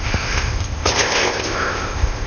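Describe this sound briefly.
River water running and splashing as a steelhead is held in the shallow current, with a couple of sharp knocks from handling and a low rumble of wind on the microphone.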